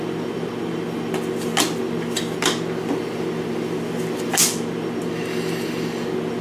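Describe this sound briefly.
Tarot cards being handled and drawn from the deck and laid on the table: a handful of short clicks and snaps at irregular intervals.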